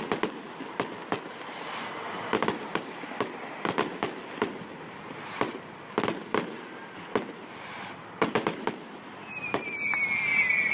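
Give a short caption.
Fireworks display: aerial shells bursting with sharp bangs, single and in quick clusters, all through.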